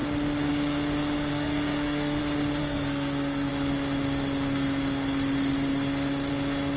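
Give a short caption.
A radio-controlled model airplane's motor and propeller, heard from on board, running at a steady pitch in flight.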